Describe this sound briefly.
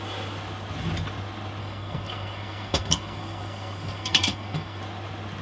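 Scattered clinks and knocks as a metal G-clamp is fitted and tightened onto ash workpieces and a metal square is set against the wood, over a steady low hum.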